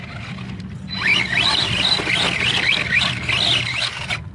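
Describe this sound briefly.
Stock brushless electric motor of a DHK Crosse RC monster truck on 2S whining in repeated bursts as it is throttled up and over a rough dirt hill.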